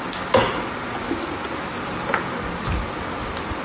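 Eating sounds close to the microphone: chewing and mouth noises with a few short clicks, the sharpest about half a second in, and a soft low thump near three seconds.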